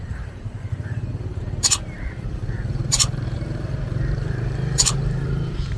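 Outdoor street ambience: a low engine hum of a motor vehicle that swells and fades, faint bird chirps, and four sharp clicks spaced irregularly a second or two apart, the loudest sounds present.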